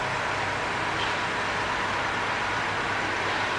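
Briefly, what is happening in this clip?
Heavy diesel engines of a mobile crane and heavy-haulage truck running steadily while the crane holds a load.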